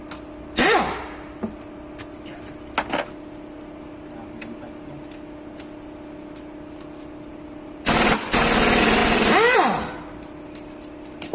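Metal knocks and clinks of tools and parts at the camshaft gear end of a Chevrolet Aveo engine as its cover and bolts are taken off. A loud, noisy stretch of about two seconds comes two-thirds of the way in, and a steady low hum runs underneath.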